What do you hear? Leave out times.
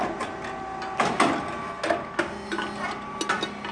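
Rice cake popping machine running its cycle.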